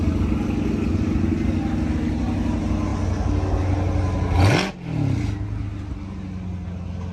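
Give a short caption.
Mid-engine C8 Corvette's V8 running at low speed as the car pulls away.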